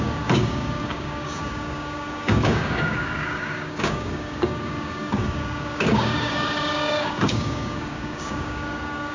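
DW50CNC3A2S CNC tube bending machine working through an automatic bend cycle: a steady hum from the hydraulic power unit and servo drives, with repeated sharp clunks and clicks as the hydraulic clamps and bend arm move. A rising servo whine comes in about two-thirds of the way through as the axes drive.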